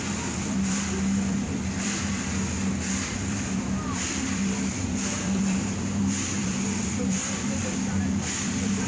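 Paddle steamer's steam engine running: a steady hum with a rhythmic hissing swish about once a second as the crankshaft turns.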